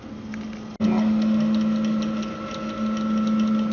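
A 3D printer at work: its motors hum on one steady tone, with faint light ticking. The hum is much louder and closer from about a second in.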